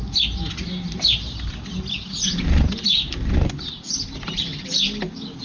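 Sparrows chirping, short high chirps repeating about every half second, with a brief low rushing sound about two and a half seconds in.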